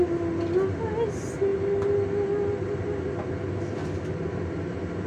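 Lidded wok simmering on a lit gas burner: a steady noise with a constant hum, and a few wavering held tones over it in the first half.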